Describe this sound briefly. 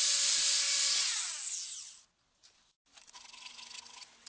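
Four short, loud bursts of harsh tool noise.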